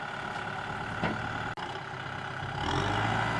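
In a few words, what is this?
tractor engine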